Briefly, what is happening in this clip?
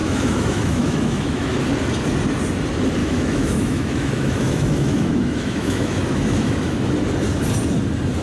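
Intermodal freight cars rolling past close by.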